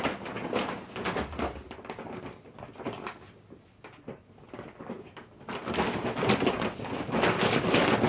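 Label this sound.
gift bag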